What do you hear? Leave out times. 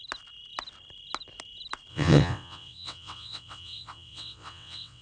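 Crickets trilling steadily in a high, evenly pulsing chorus, with scattered sharp clicks.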